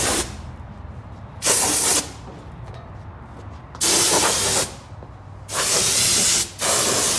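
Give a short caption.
Compressed-air spray gun with a siphon cup spraying Purple Power degreaser onto a small-block Chevy V8. It is a loud hiss in bursts.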